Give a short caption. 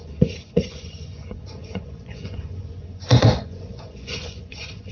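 Spatula scraping batter out of a mixing bowl: a run of short scrapes and taps.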